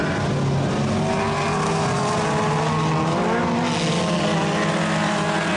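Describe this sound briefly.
Several four-cylinder junker cars racing on a muddy dirt track, their engines revving hard and rising and falling in pitch as they accelerate and back off.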